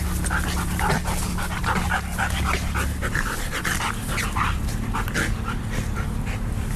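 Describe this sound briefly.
Dogs panting in quick, short breaths during rough play, over a steady low hum.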